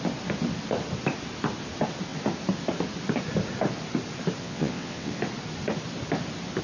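Footsteps climbing concrete stairs: faint, quick taps of shoes on the steps, about three a second.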